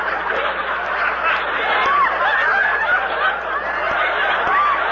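Studio audience laughing at a radio comedy gag: a long, dense crowd laugh made of many voices at once, heard through the narrow sound of an old radio broadcast recording.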